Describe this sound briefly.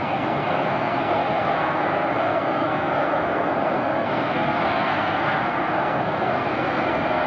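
Airbus A320 jet engines at takeoff power during the takeoff roll.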